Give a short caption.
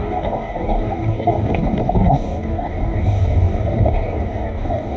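Underwater sound of scuba divers' regulators: a steady muffled bubbling rumble of exhaled air.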